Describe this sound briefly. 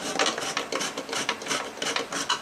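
Small metal tools clicking and scraping: a 5 mm wrench works an aluminium lock nut with a nylon insert while a small screwdriver holds the screw in its slot.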